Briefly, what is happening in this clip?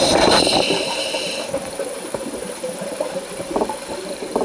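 Scuba diver breathing through a regulator underwater.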